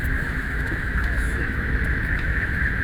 BiHu Park, Taipei City - Frogs sound
The park at night, Traffic Sound, People walking and running, Frogs sound
Binaural recordings
Taipei City, Taiwan